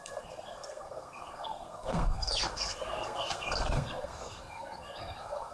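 Small birds chirping and calling in short, sweeping notes around a garden bird feeder, with two loud thumps about two and four seconds in.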